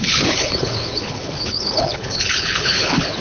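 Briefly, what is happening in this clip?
Chunks of dry sand-cement crushed and rubbed between bare hands, an irregular gritty crunching with grains and powder sifting down. Birds chirp faintly in the background.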